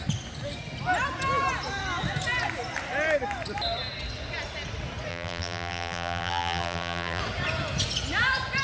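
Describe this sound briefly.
Basketballs bouncing and sneakers squeaking on a hardwood gym floor during play, with shouts and chatter from players and spectators echoing around a large hall.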